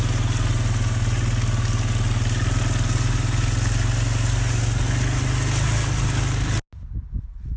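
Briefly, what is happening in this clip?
A small vehicle's engine running steadily as it drives over dirt, with a rushing of wind and ground noise.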